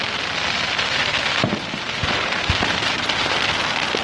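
Aerial fireworks crackling densely, with a few sharp bangs scattered through.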